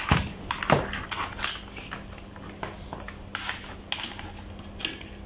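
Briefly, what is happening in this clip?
Plastic housing and control-panel parts of an electric fan heater clicking and knocking as they are handled and fitted back together by hand, over a steady low hum.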